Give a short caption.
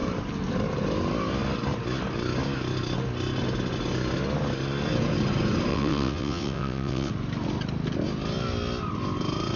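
Dirt bike engines running at low speed on an off-road trail, their pitch rising and falling as the throttle is worked.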